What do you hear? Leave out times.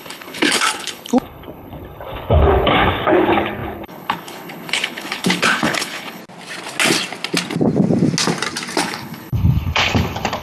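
Training swords and spears striking wooden kite shields and armour in sparring: sharp knocks and clanks in bursts, alternating with quarter-speed slow-motion replays in which the same hits sound deep and drawn out.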